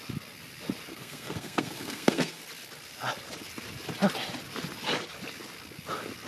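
YT Jeffsy 27 mountain bike rolling down a wet, rocky, rooty trail: irregular knocks and rattles as the bike goes over rocks and roots, with a few sharper knocks along the way.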